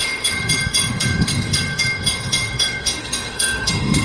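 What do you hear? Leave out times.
Griswold mechanical crossing bells ringing in a fast, even series of strikes with a steady ringing tone.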